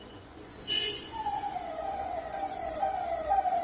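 A siren sounding in repeated falling sweeps, about two to three a second, starting a little over a second in and growing louder. Just before it there is a short horn toot.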